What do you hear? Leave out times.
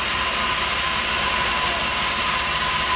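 Large sawmill band saw running steadily, with a high whine over a constant rush.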